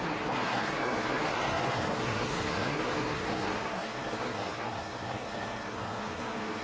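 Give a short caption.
Rushing water.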